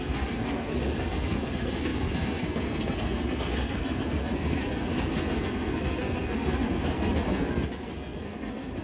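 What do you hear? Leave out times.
Lake Superior & Ishpeming Railroad ore hopper cars rolling past: a steady rumble of steel wheels on rail with clickety-clack over the rail joints.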